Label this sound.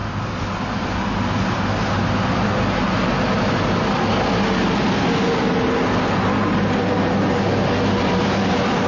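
electric train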